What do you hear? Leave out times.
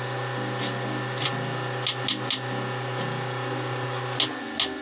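Chef's knife chopping raw potatoes into small dice on a plastic cutting board: sharp, irregular knocks of the blade striking the board, sometimes two or three in quick succession.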